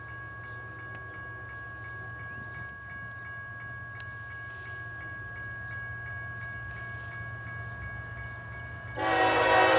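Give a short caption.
GE ES44AH diesel locomotive's multi-note air horn sounding the standard grade-crossing pattern: long, long, short, long.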